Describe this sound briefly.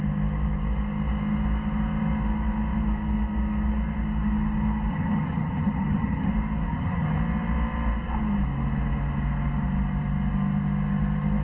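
Porsche flat-six engine pulling hard at track speed, heard from inside the cabin over a constant low road and wind rumble.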